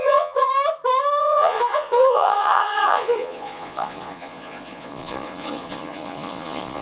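A woman wailing and sobbing loudly, her voice wavering and sliding in pitch, dies away about three and a half seconds in. A steady trickle of water splashing into a toilet bowl follows.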